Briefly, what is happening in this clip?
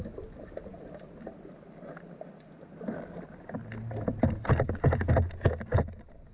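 Sea water sloshing and splashing around a diver's camera.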